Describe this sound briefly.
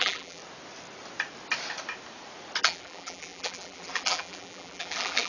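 Irregular clicks, taps and light rattles of small hard plastic parts and packets being picked up and handled, some in quick clusters.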